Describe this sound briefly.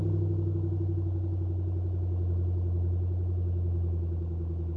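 Cold start of a 2005 Ford Mustang GT's 4.6-litre V8 through a Steeda exhaust.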